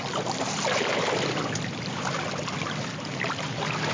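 Shallow seawater sloshing and trickling as a hoop-framed fish net is lifted and handled, water draining through the mesh, with a swell of splashing about a second in.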